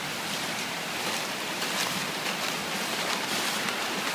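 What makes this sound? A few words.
stream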